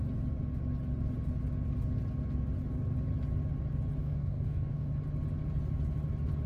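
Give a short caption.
Steady drone of a Scania double-decker coach's engine and tyres, heard from inside the upper deck as it cruises along the highway.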